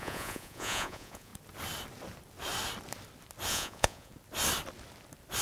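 Short puffs of breath blown through cupped hands, repeated about once a second, with one sharp click about four seconds in.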